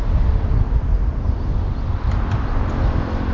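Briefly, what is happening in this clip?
A vehicle passing.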